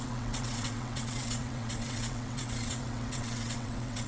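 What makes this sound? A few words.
hand tool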